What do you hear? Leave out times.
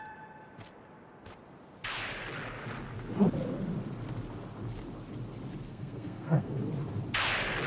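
Thunderstorm.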